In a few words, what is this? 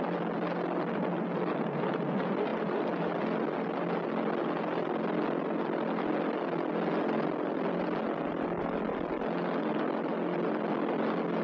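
machine noise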